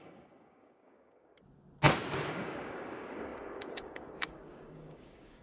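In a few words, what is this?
rifle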